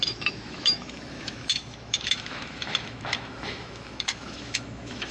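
Hand tool working the rear brake caliper bolts as they are tightened: scattered sharp metallic clicks and clinks, irregularly spaced, one to three a second.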